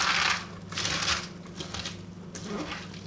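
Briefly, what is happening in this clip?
A hand squeezing and kneading shredded cabbage and carrot soaked in salty brine in a steel bowl, working the vegetables soft for kimchi.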